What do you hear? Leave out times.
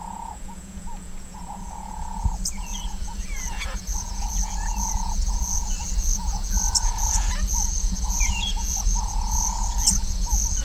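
Wetland animal chorus.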